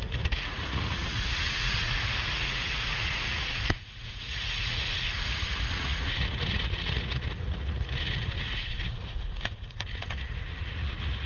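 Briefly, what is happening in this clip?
Freefall wind rushing over a helmet-mounted camera's microphone during a skydive.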